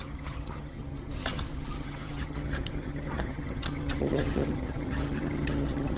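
Two-and-a-half-week-old English bulldog puppy smacking and mouthing at its first weaning food, milk-thinned meat pâté, in small irregular wet clicks. A steady low hum runs underneath.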